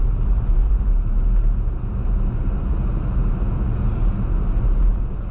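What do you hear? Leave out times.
A car driving, a steady low rumble of engine and road noise, with a few brief faint clicks.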